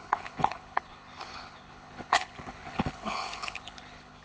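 A tiny chicken egg cracked against a plastic bowl: a few sharp taps in the first second, then one louder crack a little after two seconds.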